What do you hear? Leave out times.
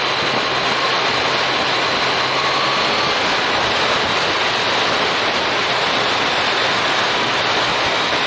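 Steady rush of wind and road noise on a motorcycle-mounted action camera's microphone while riding at a constant pace, with the Yamaha MT-09 Tracer's inline-three engine running underneath.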